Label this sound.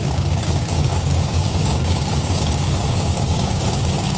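race car engine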